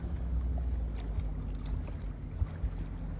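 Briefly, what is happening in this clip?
A low, steady engine rumble mixed with wind noise on the microphone.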